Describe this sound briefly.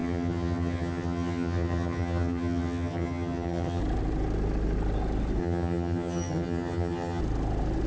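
Boat motor running steadily with an even drone while the boat cruises.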